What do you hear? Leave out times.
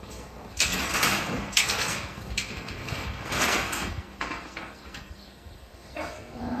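Cattle.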